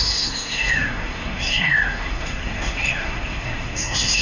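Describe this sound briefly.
Kitten mewing.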